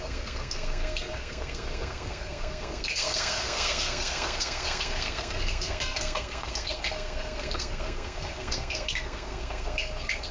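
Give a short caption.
Marinated pork collar deep-frying in hot oil in a wok: a steady sizzle scattered with sharp crackles and pops.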